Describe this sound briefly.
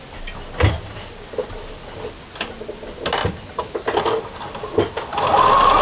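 Electric household sewing machine stitching through layers of cotton, muslin and batting, its motor whine wavering as the speed changes.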